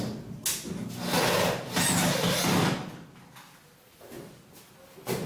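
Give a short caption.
Irregular bumps, scrapes and rattling knocks from working inside a steel kitchen base cabinet and handling its doors and tools.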